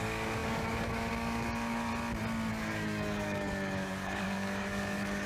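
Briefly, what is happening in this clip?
KTM 690 Duke R's single-cylinder engine accelerating hard.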